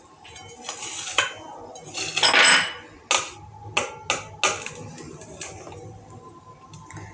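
Stainless steel plate knocking and clinking as fried potato halves are pressed flat by hand on it. One louder clatter comes about two and a half seconds in, followed by four sharp clicks in quick succession, then only faint knocks.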